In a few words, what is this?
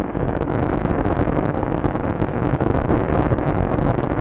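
ocean waves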